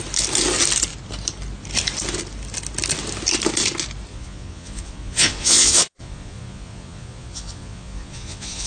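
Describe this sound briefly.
Snap-off utility knife blade slicing through a grid-scored bar of dry soap, the small cubes crunching and crackling off in repeated short strokes.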